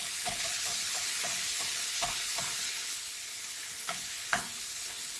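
Onions and red peppers sizzling steadily in a frying pan while a wooden spoon stirs tomato paste through them, with a few sharp knocks and scrapes of the spoon against the pan.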